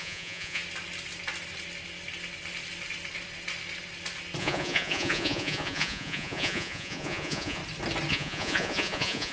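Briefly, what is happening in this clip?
Salmon fillet sizzling in a hot non-stick pan, starting the moment it is laid in and frying steadily.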